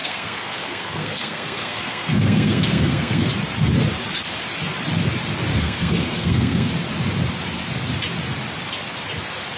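Steady rain falling on a corrugated roof and a wet concrete terrace. About two seconds in a long roll of thunder begins, loudest in its first couple of seconds, then rumbles on and off and fades over the next several seconds.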